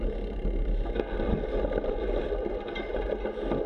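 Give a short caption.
Steady rumbling ride noise from a stem-mounted GoPro on a road bike climbing slowly.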